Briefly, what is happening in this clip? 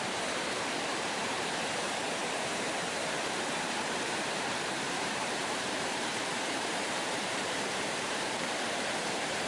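Creek water pouring over a low-head dam: a steady, even rush.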